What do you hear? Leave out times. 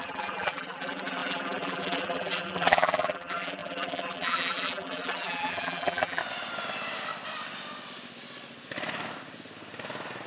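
Riding lawn tractor's small engine running loud and rough as it drives, its pitch falling and rising with the throttle.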